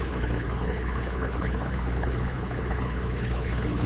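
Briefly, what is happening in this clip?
Heavy diesel engine of a Caterpillar bulldozer running steadily.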